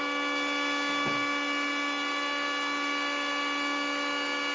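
Electric hand planer, mounted upside down in a bench jig, running steadily at full speed with no wood passing over the cutter: a constant high motor-and-cutterhead whine.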